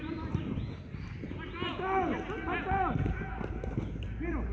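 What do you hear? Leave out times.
Indistinct voices of several people talking throughout, with occasional sharp thumps of a football being kicked on the pitch.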